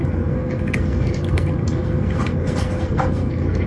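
A cat crunching dry kibble from a bowl: irregular crisp crunches and clicks as it chews. A steady low hum runs underneath.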